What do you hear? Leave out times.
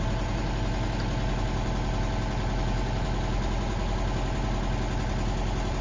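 1962 VW single-cab's air-cooled flat-four engine idling steadily.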